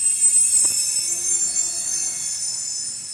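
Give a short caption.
Freight cars rolling past over a grade crossing, their steel wheels squealing on the rails in high-pitched screeches over a low rolling rumble.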